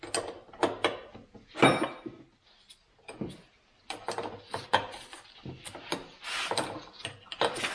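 A hand wrench working the hydraulic hose fitting on a Volvo Penta SX Cobra gimbal housing: irregular metal clicks, clanks and short scrapes as the fitting is tightened. The sharpest clank comes about one and a half seconds in.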